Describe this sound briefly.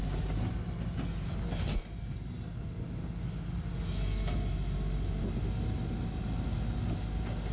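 Sany SY215C excavator's diesel engine running steadily under load, with a tone that wavers in pitch as the boom and bucket work and scattered metallic knocks and clanks. The sharpest knock comes late, with the sound dipping briefly after it.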